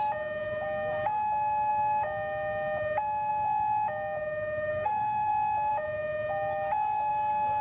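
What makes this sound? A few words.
crossing alarm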